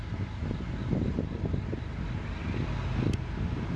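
Lead diesel locomotives of a CSX intermodal freight train approaching, a low engine rumble growing steadily louder, with a single sharp click about three seconds in.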